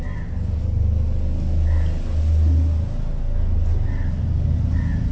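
Steady low hum of an engine running, with short high chirps recurring every second or so.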